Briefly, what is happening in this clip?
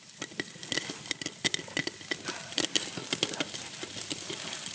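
Popcorn kernels popping in a lidded saucepan of hot oil over a wood fire: a quick irregular run of pops and ticks over a sizzling hiss.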